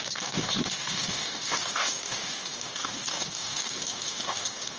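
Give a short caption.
A puppy biting and snapping at water spraying from a garden hose onto grass: a steady hiss of spray.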